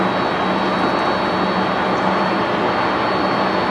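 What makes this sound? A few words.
jet engine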